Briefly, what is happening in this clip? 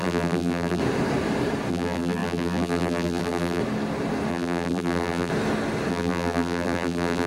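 Steady road and engine noise inside a car cruising on a motorway.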